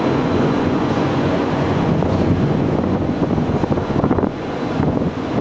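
Stadtbahn tram running along the platform of an underground station, a steady noise of wheels on rails.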